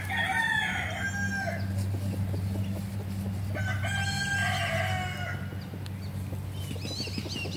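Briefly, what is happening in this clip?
Roosters crowing again and again, one of them an Olive Egger rooster, with hens clucking in between; about eight calls come one after another, one pitched higher than the rest.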